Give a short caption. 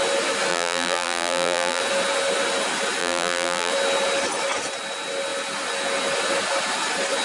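Hollow-chisel mortiser cutting a mortise in oak while a workshop vacuum hose draws off the chips.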